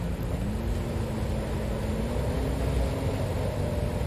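Cars driving slowly through deep floodwater: a steady rush and splash of water thrown up by the tyres, with one engine note rising gradually in the first couple of seconds.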